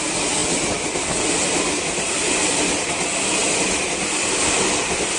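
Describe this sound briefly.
KRL Commuter Line electric multiple unit passing close at a level crossing.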